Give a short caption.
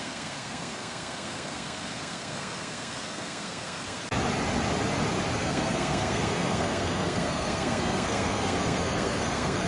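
Inglis Falls, a waterfall, giving a steady rush of falling water.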